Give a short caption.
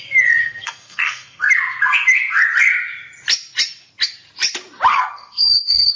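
White-rumped shama singing loudly.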